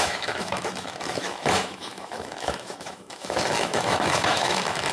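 Stiff clear plastic clamshell packaging crinkling and crackling as it is pried and pulled apart by hand, with several sharp snaps of the plastic, the loudest about one and a half seconds in.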